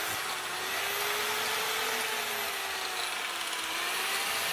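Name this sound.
angle grinder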